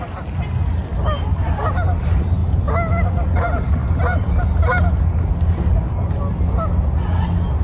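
Geese honking repeatedly, a run of short calls that is densest a few seconds in, over a steady low rumble.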